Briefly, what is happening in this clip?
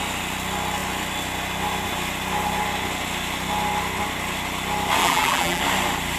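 Small single-cylinder petrol engine running steadily, driving a forage chopper as fresh green grass is fed in and shredded, with a crackling chopping noise over the engine.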